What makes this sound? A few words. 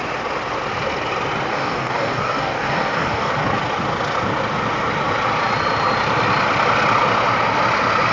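diesel train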